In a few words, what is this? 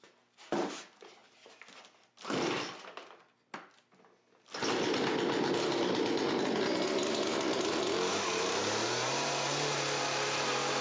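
chainsaw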